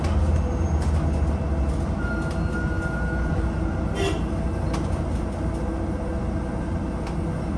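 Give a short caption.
Inside a moving bus.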